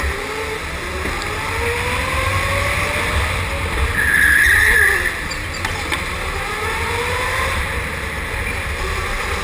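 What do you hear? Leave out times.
Go-kart heard from the driver's seat, its motor pitch rising and falling again and again as it accelerates and slows through the corners, over a steady rumble and wind noise.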